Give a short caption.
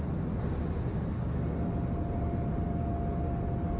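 A ship's engines run steadily under way, a loud low rumble mixed with the rush of churning wake water.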